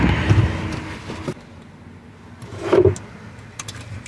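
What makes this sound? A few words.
electrical connector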